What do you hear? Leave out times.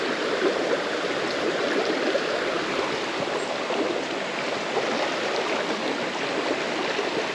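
Shallow creek water running steadily over a rocky riffle: a constant, even rushing.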